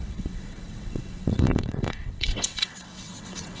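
Small clicks and rustles of handling, with a denser rustle about one and a half seconds in and a brief high squeak soon after, over a low steady hum that fades out before the end. The thermostat-controlled case fan has not yet started.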